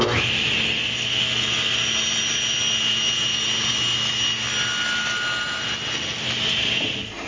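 Table saw with its blade tilted to about 8 degrees, bevel-cutting a test strip of wood: a steady cutting noise with a high whine over the motor hum, falling away near the end.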